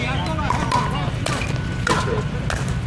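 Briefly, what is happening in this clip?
Doubles pickleball rally.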